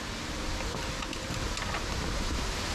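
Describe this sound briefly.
A steady rushing hiss.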